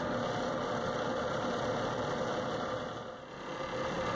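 Fulton boiler's power burner firing: the combustion air blower and flame run with a steady, even hum. It dips briefly about three and a half seconds in.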